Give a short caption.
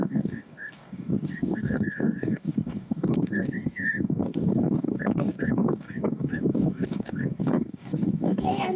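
Walking on a gravel track: footsteps and handling noise, while short high chirping notes repeat over and over.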